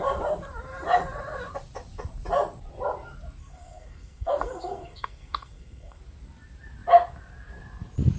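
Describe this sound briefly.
Chickens clucking in short, scattered calls.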